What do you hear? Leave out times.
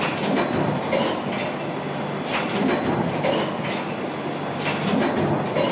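Metal stamping press line running, fed from a steel coil: a steady mechanical din with frequent sharp clanks and metallic clinks.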